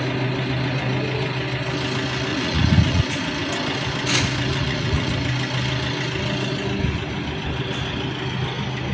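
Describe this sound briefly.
Outdoor street ambience in snowfall.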